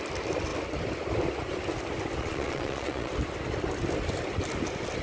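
Thin plastic bag rustling and crinkling faintly as a hand works inside it, with a couple of light clicks, over a steady background hiss.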